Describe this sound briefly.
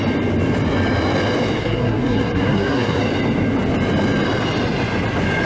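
Intermodal container freight train's wagons rolling past close by, a steady, loud rumble of wheels on rail.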